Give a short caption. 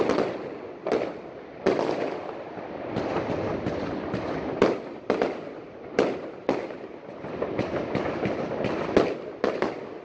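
Fireworks going off all round: many sharp bangs and cracks in quick succession, some of them loud, over a continuous crackling hiss.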